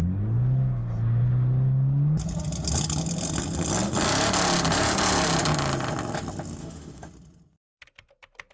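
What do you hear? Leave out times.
Subaru BRZ's flat-four engine through an Invidia N1 cat-back exhaust, revving up and down several times.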